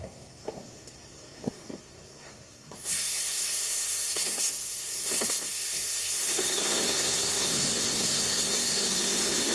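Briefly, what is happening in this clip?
Small model steam engine running and hissing steadily. A few light clicks come first.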